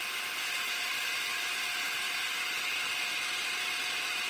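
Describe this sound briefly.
Electric food processor running steadily, its blade chopping raw boneless chicken with onion and green chillies into mince.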